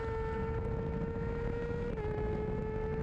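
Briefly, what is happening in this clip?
Kawasaki ZX-6R 636 inline-four engine running hard on a track lap, recorded onboard with wind rushing past the microphone.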